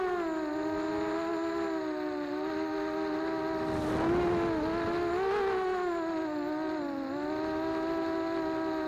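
Racing quadcopter's electric motors and propellers whining, heard from its onboard camera, the pitch sliding up and down with the throttle. A brief rush of noise about four seconds in.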